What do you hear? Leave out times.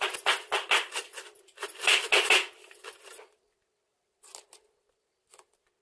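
Cabbage being shredded with a hand-held shredding blade.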